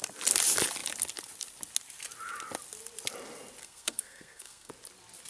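Plastic-wrapped wooden boards handled in a cardboard crate: scattered knocks, taps and crinkling of the wrap film. A bird calls a few times in short calls.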